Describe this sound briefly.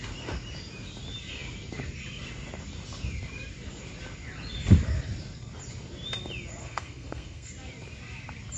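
Outdoor ambience: birds chirping on and off over a low rumble of handling noise from a camera carried on foot, with faint distant voices.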